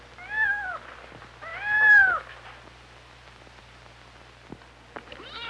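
Kitten meowing three times, high arched meows, the second one the loudest.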